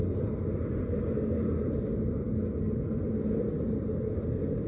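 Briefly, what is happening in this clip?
Double-stack intermodal freight train's well cars rolling past close by: a loud, steady rumble of steel wheels on rail, with faint high ticks now and then.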